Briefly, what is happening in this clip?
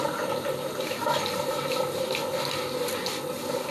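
Shaving gel being rubbed over a freshly shaved scalp by hand: soft wet rubbing with small sticky clicks, over a steady hiss.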